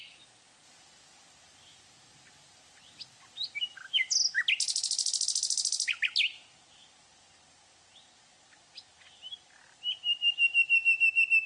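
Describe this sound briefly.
Common nightingale singing.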